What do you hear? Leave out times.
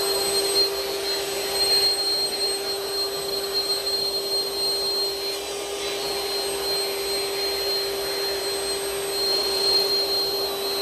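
Electric air pump running steadily with a constant whine, blowing air through a hose into a large vinyl inflatable ride roll.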